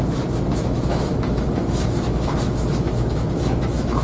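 Chalk being written on a blackboard: faint, irregular scratches and taps as the strokes are made.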